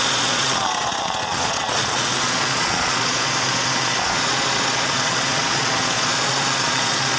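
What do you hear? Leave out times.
Two-stroke chainsaw running at high revs under load, ripping lengthwise through a mahogany log.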